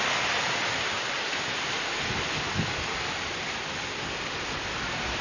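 Steady monsoon downpour: rain falling on trees and foliage, an even hiss that holds at the same level.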